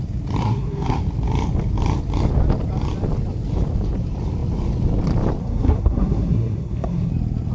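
A group of heavy cruiser motorcycles running, a steady low engine rumble, with one bike moving off slowly near the end.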